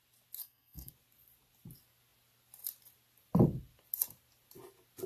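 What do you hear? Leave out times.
Sticky tape being handled while wrapping a present.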